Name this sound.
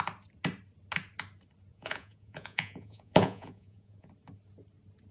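pop-it toy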